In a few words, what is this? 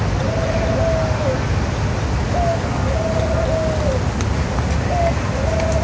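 dove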